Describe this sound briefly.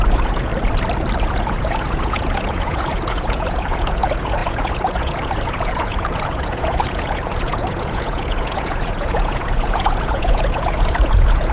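Water flowing and trickling steadily, a continuous running-water sound with a few low rumbles.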